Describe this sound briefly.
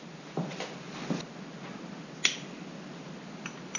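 Light metallic clicks and taps of a small hand tool and parts being handled on the open cylinder head of a Suzuki SV650 V-twin during a shim-under-bucket valve clearance adjustment. A handful of separate clicks.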